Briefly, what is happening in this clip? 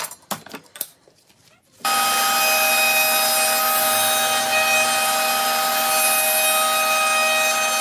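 Quick-grip bar clamps clicking as they are ratcheted tight.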